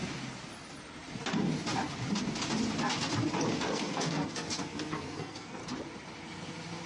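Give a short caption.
Diesel engines of large crawler excavators running, with repeated metallic clanks and rattles of steel.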